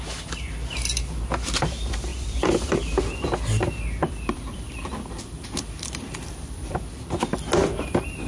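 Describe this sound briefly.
Hands handling a cardboard toy box on a wooden table: scattered taps, knocks and scrapes of cardboard.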